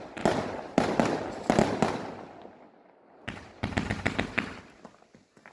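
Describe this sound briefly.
Aerial fireworks bursting: a rapid string of sharp bangs, a brief lull.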